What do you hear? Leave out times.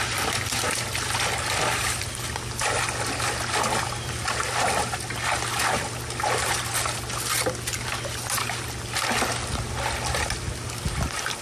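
Floodwater running out of a culvert outlet while a long-handled rake is dragged through the sticks and brush snagged on a fence there, giving irregular scrapes, snaps and splashes over the steady water.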